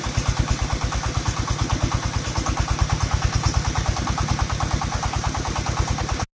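Engine of a mobile rice milling machine running steadily with an even chug of about seven or eight beats a second, cutting off suddenly near the end.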